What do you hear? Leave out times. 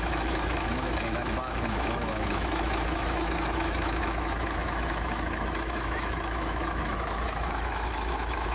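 Chevrolet C60 truck engine idling steadily, heard up close as a constant low rumble.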